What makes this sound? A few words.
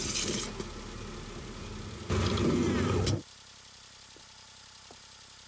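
car engine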